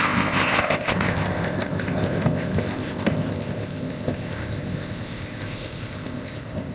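Skateboard wheels rolling on concrete pavement: a steady rumble with a couple of sharp clicks about half a second in. The rumble slowly fades as the board rolls away.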